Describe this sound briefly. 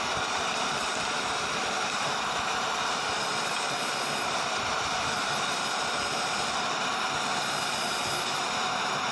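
NAC 1500 W electric tiller running steadily: a constant electric-motor whine over the noise of its rotating tines churning through loose garden soil.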